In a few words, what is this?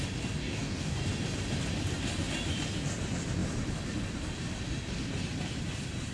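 freight train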